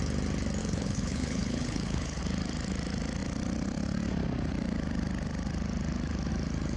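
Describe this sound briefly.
Komatsu PC200 excavator's diesel engine idling steadily.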